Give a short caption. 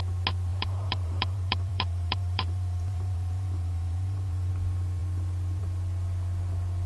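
Steady low electrical hum.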